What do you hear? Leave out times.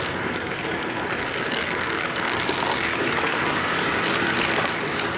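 HO scale model diesel locomotive and freight cars running on sectional track.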